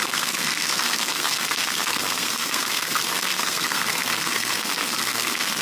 막걸리 만들기 과정_(시작 120시 후에) Rice wine fermentation (5th day)